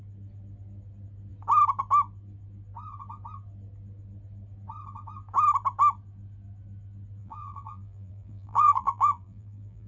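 Zebra dove (perkutut) cooing: three loud phrases of a few rapid, bubbling notes, with softer, shorter phrases between them, over a steady low hum.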